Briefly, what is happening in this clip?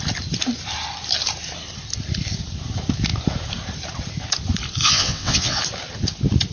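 Close-up chewing and lip-smacking of cooked squid, with irregular wet mouth clicks throughout.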